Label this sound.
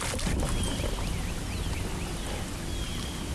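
kayak gear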